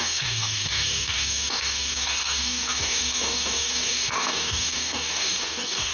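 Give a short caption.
Cooked toor dal being stirred into frying onion-tomato masala in a kadai with a metal spatula: a steady sizzle.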